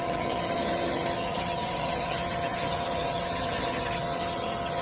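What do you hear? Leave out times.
Hopper spray gun blowing textured travertine-effect plaster onto a wall: a steady hiss of compressed air over a constant machine hum.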